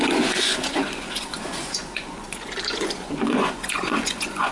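A can of pear chu-hi fizzing faintly as it is opened and handled, with small clicks. Then a few soft gulps as it is drunk near the end.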